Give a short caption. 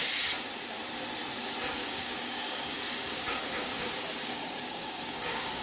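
Steam hissing from an LMS Princess Coronation Class Pacific steam locomotive.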